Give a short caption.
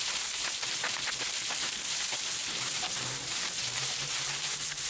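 Wet, soapy wool felt being rubbed and kneaded by plastic-gloved hands on bubble wrap while it is fulled: a continuous wet rubbing and plastic rustling with many small clicks.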